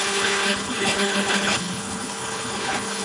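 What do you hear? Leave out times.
Shapeoko 4 CNC router spindle running steadily while its V-bit cuts grooves in oak, a steady motor whine with a brighter, higher whine that comes and goes as the cut goes on.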